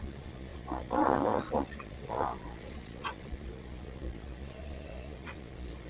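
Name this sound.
room tone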